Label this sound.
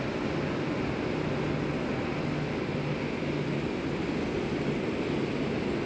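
jet engine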